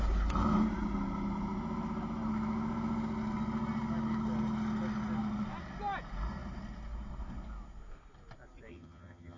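A car engine running steadily at a constant pitch, which drops away about five and a half seconds in. Brief voices follow.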